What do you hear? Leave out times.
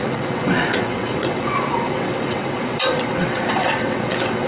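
Scattered sharp metal clinks and knocks as a C-clamp is set and worked on a steel axle truss fitted over a rear axle housing, over a steady background hum.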